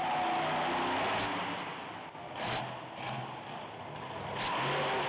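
Monster truck engine revving hard as the truck drives. It eases off a couple of seconds in and climbs again near the end.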